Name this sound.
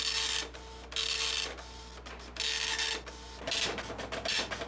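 printer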